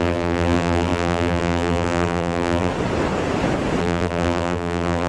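Steady, loud wind noise from the airflow rushing over a camcorder microphone taped to a hang glider's control bar in flight.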